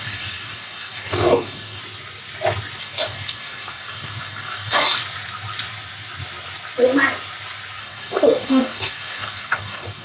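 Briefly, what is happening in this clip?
Metal spatula clanking and scraping against a wok in irregular strokes while vegetables are stir-fried, over a steady sizzling hiss from the pan.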